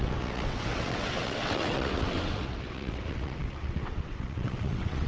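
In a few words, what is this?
ocean surf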